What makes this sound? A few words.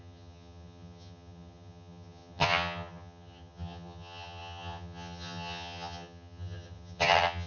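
bench vise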